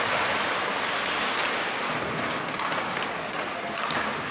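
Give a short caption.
Ice hockey game sounds: skates scraping on the ice under a steady rink hubbub.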